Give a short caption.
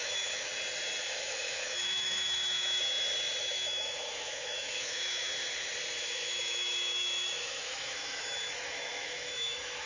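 Revlon One-Step Volumizer hot air brush blowing on its cool setting: a steady rush of air with a high, steady motor whine.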